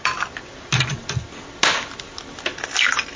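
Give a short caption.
Eggs cracked on the rim of a ceramic bowl.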